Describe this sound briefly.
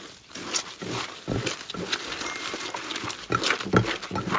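Hands squishing and kneading slime, giving a dense run of crackling clicks and pops as air pockets burst.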